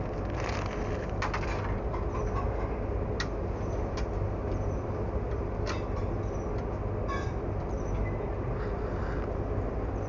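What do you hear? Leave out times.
Steady low rumble of street and traffic background noise, with a few sharp clicks scattered through it.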